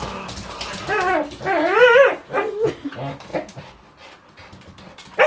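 Border collie making vocal play noises while pulling on a rope toy in tug-of-war, a whine-like sound that wavers up and down in pitch, loudest about two seconds in. A short loud burst of the same comes near the end.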